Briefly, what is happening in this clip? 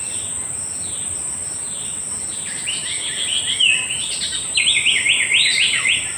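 A steady high-pitched insect drone, like a cricket, runs throughout, and small birds chirp in quick runs of short high notes several times.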